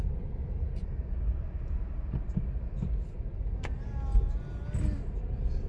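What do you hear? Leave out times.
A car driving along a road.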